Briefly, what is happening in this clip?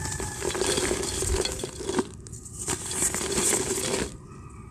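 Dry multani mitti (clay dirt) being crushed by hand, crackling and crunching, with grains and dust pouring into a clay pot. It comes in bouts.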